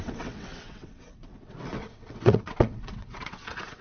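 Carded Hot Wheels cars in plastic blister packs and a cardboard shipping case being handled: rustling and clacking, with a sharp knock about two and a half seconds in.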